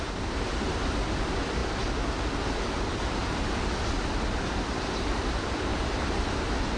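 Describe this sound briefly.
Steady rushing of sea water churned up in a passenger ferry's wake, with a low rumble underneath.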